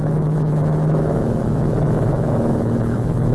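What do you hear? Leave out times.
Steady drone of a Douglas Dakota's twin radial piston engines and propellers, heard from inside the cabin in flight: an even low hum with a constant rushing noise over it.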